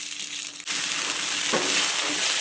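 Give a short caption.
Red wine pan sauce sizzling and bubbling as it reduces in a hot carbon steel skillet, while a wooden spoon stirs and scrapes the pan.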